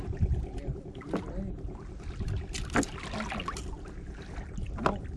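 Fishing boat's engine running steadily under wind on the microphone, with a few sharp knocks as a handline is hauled in by hand over the wooden gunwale.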